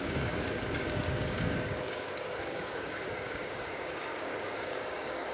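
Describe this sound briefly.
Tracked forestry harvester at work: its engine and hydraulics run steadily under a high whine while the harvester head feeds and delimbs a stem and cross-cuts it into logs.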